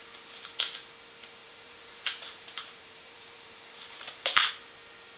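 Scattered soft rustles and light taps of kittens' paws scrambling and pouncing on a fabric blanket over a wooden floor. The loudest flurry comes about four and a half seconds in and ends in a sharp knock.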